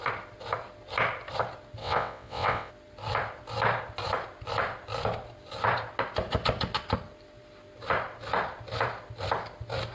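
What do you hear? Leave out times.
Kitchen knife slicing onion into half rings on a wooden cutting board.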